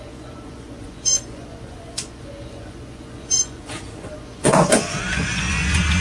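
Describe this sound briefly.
Phoenix electric motor spinner driving its flyer while flax is spun.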